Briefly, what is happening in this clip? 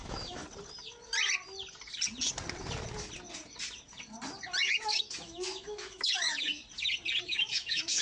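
A mixed group of small pet parrots (cockatiels, lovebirds and budgerigars) calling in clusters of short, sharp, high-pitched chirps, with wings flapping as birds flutter and fly about.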